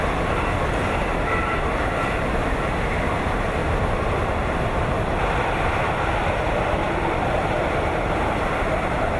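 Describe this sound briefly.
Typhoon-strength wind and driving rain: a continuous rush of noise.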